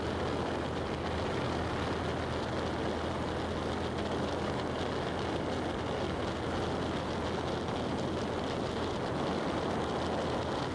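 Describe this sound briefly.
A car driving steadily: even engine and tyre-on-road noise with a constant low hum, no change in speed.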